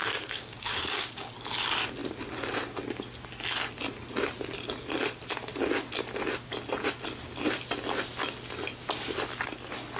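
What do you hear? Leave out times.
Close-miked eating: crunchy bites into a crispy breaded fried strip.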